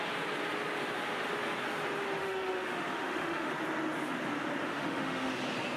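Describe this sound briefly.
Amtrak HHP-8 electric locomotive arriving along the platform.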